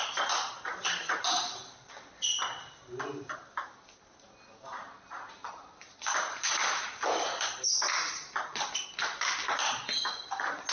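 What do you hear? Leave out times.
Table tennis ball clicking off rackets and the table in rallies, the clicks coming in runs with short pauses between points.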